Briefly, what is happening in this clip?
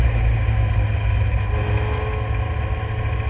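Renault engine of a single-seater formula racing car, heard onboard, revving up hard and dropping in pitch at each upshift, several times over.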